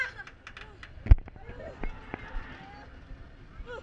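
A rider's high shout on a moving roller coaster trails off, followed by a few sharp clicks and one loud knock about a second in. Then an even rush, like wind on the microphone, until the riders' voices return.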